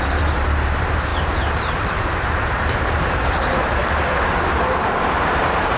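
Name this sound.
background rumble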